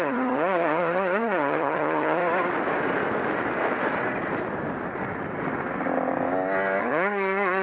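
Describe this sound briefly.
Honda CR125 two-stroke motocross engine revving hard.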